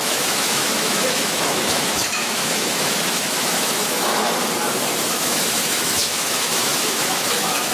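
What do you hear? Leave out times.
Sino Star C7 brush car wash machine running, its spinning brushes and water spray making a steady rushing hiss.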